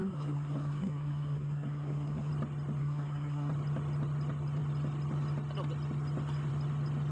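Komatsu PC400-8 excavator's diesel engine running steadily at about 1600 rpm, with a rapid, irregular clatter from the raised track spinning freely. With no load on it, the travel circuit needs only about 100 kg/cm² of pump pressure.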